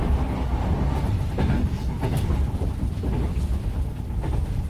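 Inside a Japanese National Railways Yokosuka Line electric train running along the line: a steady low rumble from the running gear, with a few irregular sharp clicks and knocks.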